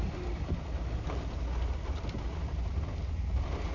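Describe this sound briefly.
Rain falling in a thunderstorm over a constant deep rumble.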